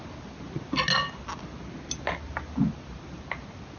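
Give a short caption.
Spoon and tableware clinking and knocking.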